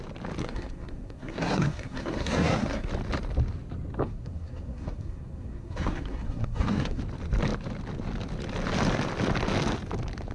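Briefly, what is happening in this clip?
Wind buffeting a small action-camera microphone, a steady low rumble, with several louder bursts of rustling and knocking as a fish and fishing gear are handled in a kayak.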